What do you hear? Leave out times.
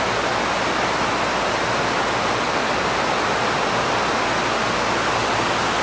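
Steady rush of falling or flowing water, an even hiss-like noise that holds level throughout.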